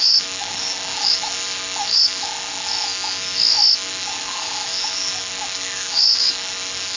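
Crickets chirping at night in short, irregular calls, roughly one or two a second, over a steady background hiss.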